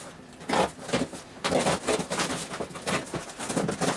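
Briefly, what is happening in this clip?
Packing tape on a cardboard box being slit open with a knife and the box handled: a series of short scratchy rips and rustles, some louder than others.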